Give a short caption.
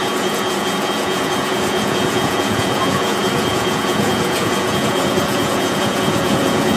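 Manual lathe running under load while its cutting tool turns a heavy metal spindle, with coolant spraying onto the work.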